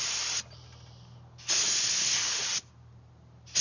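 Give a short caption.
Compressed-air gravity-feed spray gun spraying clear coat in short passes.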